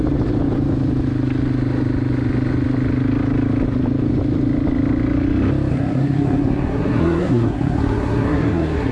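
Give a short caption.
Dirt bike engine running while ridden along a trail, heard from on the bike.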